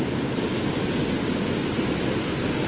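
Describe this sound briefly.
River swollen by heavy rain rushing through turbulent rapids and pouring over a low weir: a steady, loud rush of water.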